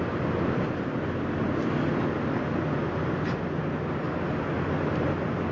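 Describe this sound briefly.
Kenworth W900 semi truck's diesel engine idling, a loud, steady drone with an even hum that does not change.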